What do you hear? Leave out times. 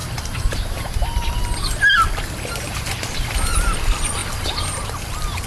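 A litter of puppies squeaking and whimpering, many short high yips coming thick and fast.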